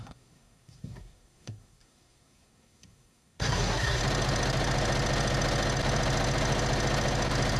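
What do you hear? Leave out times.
Electric domestic sewing machine stitching cotton fabric panels together at a steady speed.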